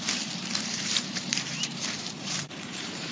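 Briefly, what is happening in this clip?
Irregular rustling and crackling of grass and dry leaves as a toy horse is pushed through them, with scattered sharper crackles.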